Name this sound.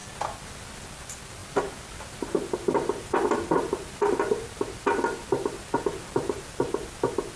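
cooking utensils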